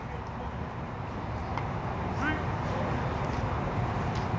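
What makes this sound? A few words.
ambience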